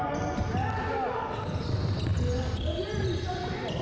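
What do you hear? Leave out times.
Live basketball game sound in a gym: a basketball bouncing on the wooden court amid players' voices calling out, echoing in the large hall.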